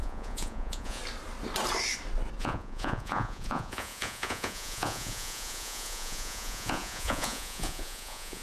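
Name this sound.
frying food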